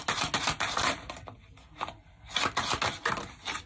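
A tarot deck being shuffled by hand: a quick run of card clicks for about a second, a pause, then a second run.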